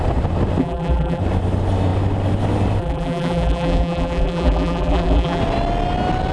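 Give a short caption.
Supercharged four-cylinder engine of an Ariel Atom 3.5 running at speed on track, its pitch climbing in several long rising sweeps as it accelerates through the gears. A loud, steady rush of wind and road noise fills the open cockpit throughout.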